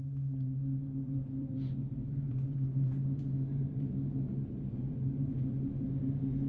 urban exploring in old Riga power station (binaural) Latvia